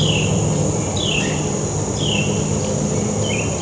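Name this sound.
songbird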